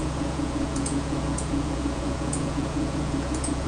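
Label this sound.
computer mouse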